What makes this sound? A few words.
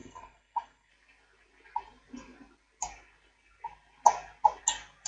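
mouse click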